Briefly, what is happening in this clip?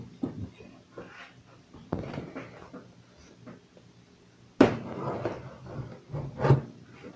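Cardboard box being handled and cut open with a folding knife: irregular scraping, rustling and knocks.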